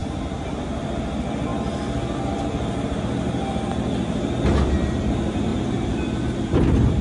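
Steady low rumble of a train running, with two dull thumps about two seconds apart in the second half, the second louder.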